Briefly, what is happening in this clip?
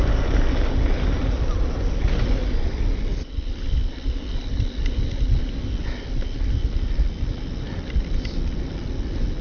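Wind rushing over the camera microphone and tyres rumbling over a dirt track as a mountain bike descends at speed.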